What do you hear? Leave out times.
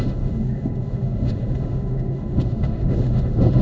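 Dashcam recording from inside a moving car.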